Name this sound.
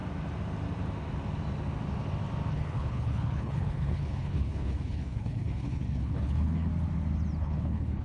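car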